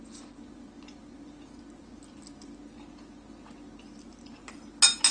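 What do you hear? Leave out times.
Person eating noodles with a fork, quiet chewing.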